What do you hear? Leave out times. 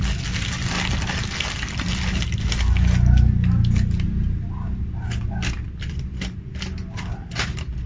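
Paper food wrapper around a McDonald's rice serving being crinkled and torn open.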